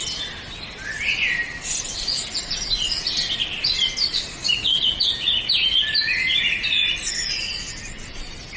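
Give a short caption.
Hot oil sizzling around vermicelli biscuits as they deep-fry in a pan: a quiet, dense, irregular crackle of many short high pops.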